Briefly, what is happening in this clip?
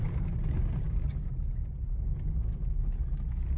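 Inside the cab of a 2021 Toyota Hilux driving over a rough dirt road, heard from under the dashboard: a steady low road rumble with many light knocks and rattles from the steering column. The knocking is a recurring steering-column noise on the 2021 Hilux, put down to play in the steering.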